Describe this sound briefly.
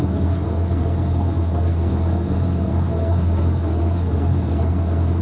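Steady, deep mechanical hum of a running vehicle engine and fuel system, with fuel hissing and splashing as it streams from a line into the fuel tank.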